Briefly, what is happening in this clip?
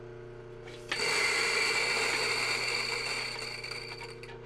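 Mahlkönig EK43 burr grinder's motor humming steadily.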